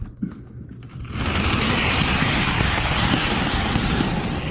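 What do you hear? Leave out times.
Bachmann HO-scale Thomas model locomotive running on EZ Track, heard from on board.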